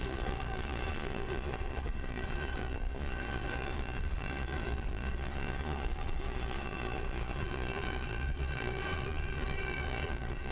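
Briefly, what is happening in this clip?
Double-stack container well cars of a freight train rolling past: a steady heavy rumble of wheels on rail with irregular clicking from the rail joints, and a steady tone held over it throughout.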